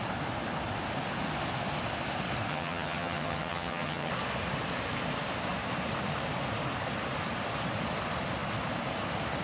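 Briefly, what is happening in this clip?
Valley stream running over rocks.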